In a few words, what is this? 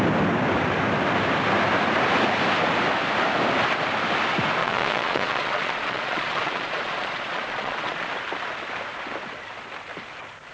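quarry blast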